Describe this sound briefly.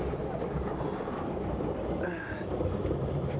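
The support boat's engine running under way, with water rushing along the hull and wind on the microphone, in a steady rumble.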